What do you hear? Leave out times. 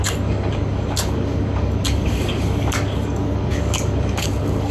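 Close-miked chewing of rice and mutter paneer eaten by hand, with many short sharp mouth clicks and smacks. A steady low hum runs underneath.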